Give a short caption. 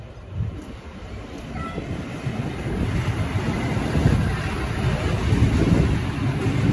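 A NSW TrainLink diesel passenger train passing close by.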